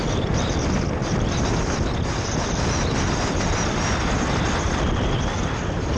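Wind buffeting a bike-mounted camera's microphone, mixed with the steady rumble and rattle of a mountain bike rolling over a dirt trail.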